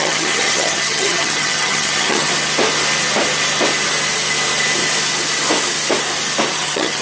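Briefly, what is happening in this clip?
Steam hissing steadily from the standing Peppercorn A1 Pacific steam locomotive 60163 Tornado, over a steady low hum.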